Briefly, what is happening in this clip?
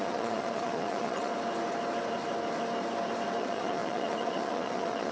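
A milling cutter spinning and cutting into a cast iron cylinder head around a valve guide.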